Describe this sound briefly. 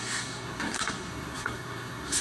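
Paper pages of a picture book rustling and crackling as they are handled and pressed flat.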